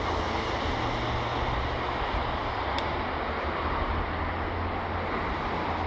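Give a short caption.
London Midland class 172 Turbostar diesel multiple unit running as it pulls away along the line: a steady low rumble under a wide hiss.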